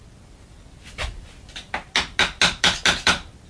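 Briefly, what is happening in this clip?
A hammer tapping a wooden shim into the gap between a pre-hung door frame and the rough opening. One knock.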